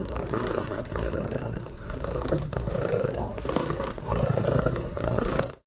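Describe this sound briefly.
Domestic cat purring while dozing.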